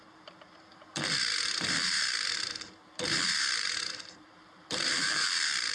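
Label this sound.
blender motor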